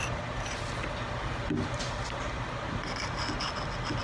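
Sharpening stone rubbing and scraping faintly against the steel Buell Blast shift drum, its corner working the square edges of the drum's grooves to knock down burrs. There is one sharp click about one and a half seconds in, and a faint, rapid scraping starts near the end.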